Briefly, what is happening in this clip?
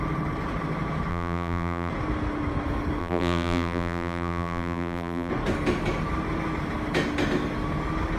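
Heavy diesel engine running steadily at idle during the handling of a Mk3 railway coach for road loading.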